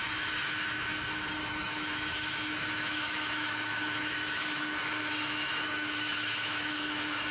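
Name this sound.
jet engine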